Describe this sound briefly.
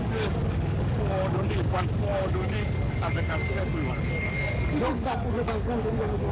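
A man speaking over a constant loud low rumble of street traffic.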